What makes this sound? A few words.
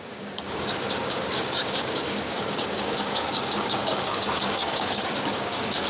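tablet stylus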